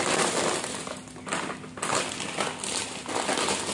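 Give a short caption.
Clear plastic party bags and snack packets crinkling and rustling in irregular bursts as snacks are packed into the bags by hand, over a faint steady hum.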